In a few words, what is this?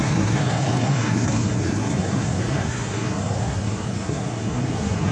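vehicle engine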